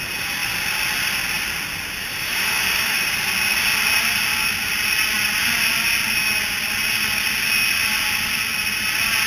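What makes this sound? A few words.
drone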